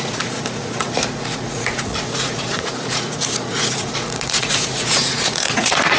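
A picture-book page being turned by hand: faint paper handling with a few small ticks, then a louder rustle of the page about five seconds in.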